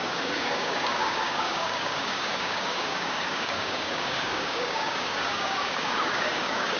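Steady rush of running water, even and unbroken, with faint voices in the background.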